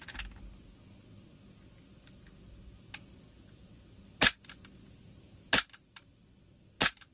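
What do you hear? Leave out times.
MGC G19 Gen2 model pistol being dry-fired to test its repaired trigger part.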